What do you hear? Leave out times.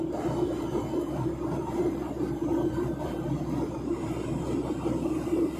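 Steady cabin noise inside a Boeing 737-900ER in flight: its CFM56-7B turbofan engines and the airflow over the fuselage make a constant drone with a strong low hum.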